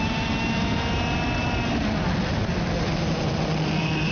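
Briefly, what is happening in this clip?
Single-speed IAME KA100 two-stroke kart engine at race pace.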